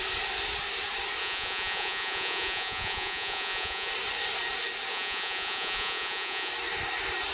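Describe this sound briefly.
Cordless electric leaf blower running steadily, blowing leaves: a constant rush of air with a steady high-pitched fan whine.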